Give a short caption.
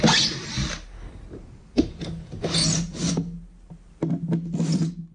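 Cordless drill backing screws out of floorboards in short runs, mixed with knocks and scrapes of loose wooden board pieces being handled and lifted out.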